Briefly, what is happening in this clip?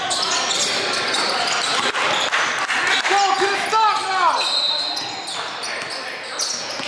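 Live basketball game sound in a gym: a basketball dribbling on the hardwood floor with indistinct calls from players and spectators, all echoing in the large hall.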